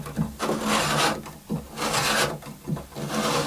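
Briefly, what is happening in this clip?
Cello peg reamer, a tapered spiral-fluted steel reamer, scraping as it is twisted by hand in a few separate turns through the wooden peg holes of the pegbox, cleaning out the holes after the old pegs were removed.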